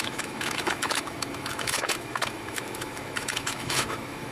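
Scattered small, irregular clicks and taps, the loudest about two seconds in, from metal tweezers and tiny parts being handled on a workbench while surface-mount components are placed by hand onto a solder-pasted circuit board.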